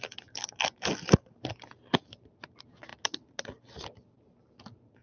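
Trading card pack wrapper being torn open and crinkled by hand: a quick run of sharp crackling rustles that stops about five seconds in.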